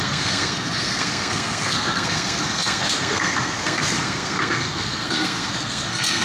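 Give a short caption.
A train rolling past: a railway crane wagon and passenger coaches, with the wheels clattering over the rail joints in a steady rumble.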